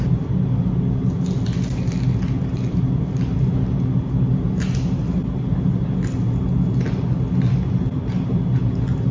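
Tacos de tripas being bitten and chewed, with scattered short crunching clicks from the crispy fried beef intestine, over a steady low hum.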